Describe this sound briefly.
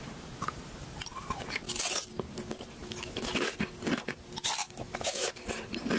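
Close-miked ASMR mouth and eating sounds.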